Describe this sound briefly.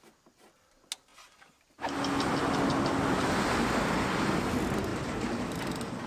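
A few faint clicks from a hand wrench working exhaust header bolts.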